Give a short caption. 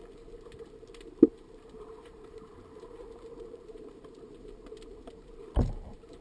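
Underwater ambience picked up by a camera in its housing.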